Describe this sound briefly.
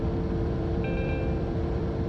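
Porsche 911 Turbo S (992) twin-turbo flat-six heard from inside the cabin at about 330 km/h, near its top speed: a loud, steady roar of engine, wind and tyres with a constant engine note.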